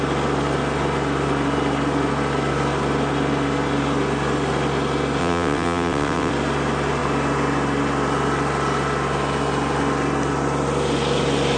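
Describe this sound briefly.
Kubota B2601 compact tractor's three-cylinder diesel engine running steadily, heard from the operator's seat.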